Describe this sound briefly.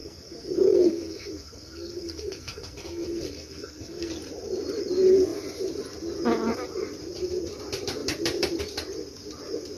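Domestic pigeons cooing in a loft.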